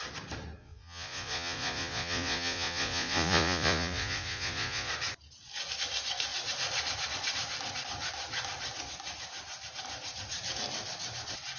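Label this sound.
hand sanding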